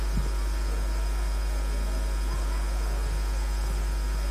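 Steady low hum from the microphone and PA system, with a few faint knocks.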